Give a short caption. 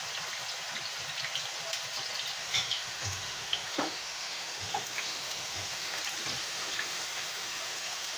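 Parboiled potato fries frying in hot oil in a pan, a steady sizzle with many small crackles.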